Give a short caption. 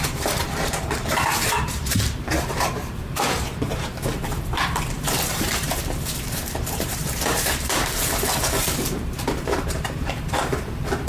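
Sealed trading-card boxes and their foil packs being unwrapped and handled: plastic shrink-wrap crinkling and tearing, with cardboard boxes and packs tapped and shuffled, heard as irregular sharp crackles and taps.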